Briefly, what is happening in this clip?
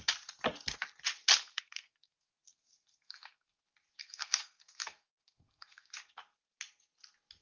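Kitten playing with a winged wand toy on a string: irregular bursts of rustling and small clicks as it bats, pins and bites the toy.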